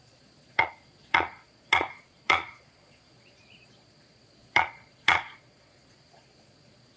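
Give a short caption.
Hammer blows on wood.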